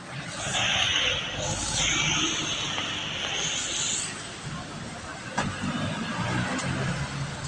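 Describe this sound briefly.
Street traffic on a flooded road.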